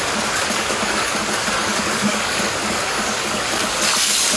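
Water poured out of a plastic bucket, splashing for about half a second near the end, over a steady background hiss.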